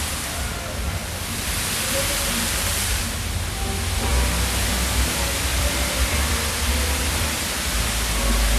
E Randolph St, Chicago, IL, USA - Street Level Fountain
Walking the length of the Aon fountain at street level looking into the sunken plaza